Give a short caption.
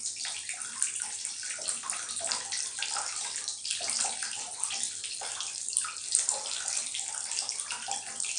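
Water running from a bath tap into a partly filled bathtub: a steady high hiss of pouring water, with small irregular splashes.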